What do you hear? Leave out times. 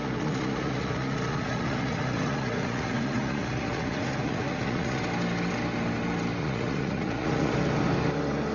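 Outboard motor of a small jon boat running steadily underway, its pitch shifting to a new steady note a few times.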